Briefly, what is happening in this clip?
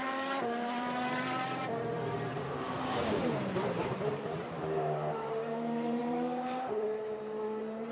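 High-revving racing engine climbing in pitch and shifting up again and again.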